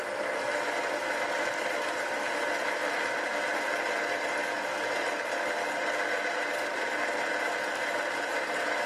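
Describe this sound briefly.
Milling machine running with a twist drill cutting through a metal plate, a steady mechanical sound with a whine of several held tones.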